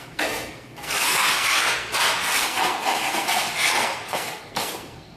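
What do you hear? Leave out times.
Steel putty blade scraping and spreading wall putty across a plastered wall in a run of short, repeated strokes.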